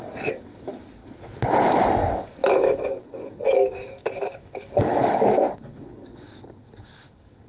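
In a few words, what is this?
paintbrush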